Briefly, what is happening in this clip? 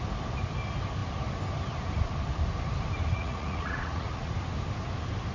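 Outdoor field ambience: a steady low rumble under a faint steady hum.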